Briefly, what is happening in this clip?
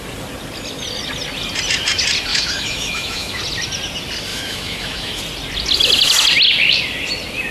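Wild birds singing in the early morning.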